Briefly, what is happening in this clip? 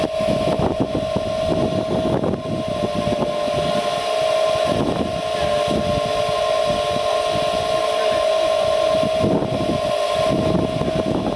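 Blower on a wood gas truck's drum-built gasifier running with a steady whine, drawing gas through the system during start-up, with irregular low rumbling underneath.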